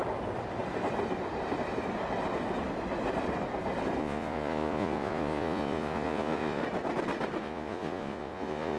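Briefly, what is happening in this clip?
NSW 80 class diesel locomotives working an oil train past.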